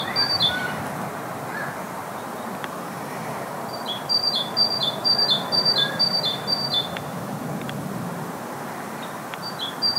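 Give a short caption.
A small songbird singing the same phrase over and over.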